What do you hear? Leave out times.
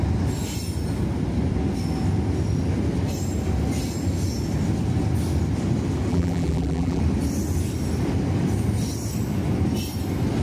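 Freight train of fuel tank wagons rolling slowly past at close range under a track-work speed restriction of about 20 km/h. A steady heavy rumble of steel wheels on rail runs throughout.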